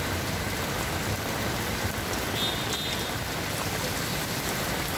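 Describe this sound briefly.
Heavy rain pouring steadily onto a flooded street, a constant dense hiss, with road traffic passing through the water.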